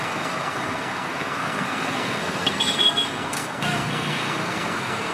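Steady roadside traffic noise, with a few ringing clinks of stainless-steel serving pots and ladles about two and a half seconds in.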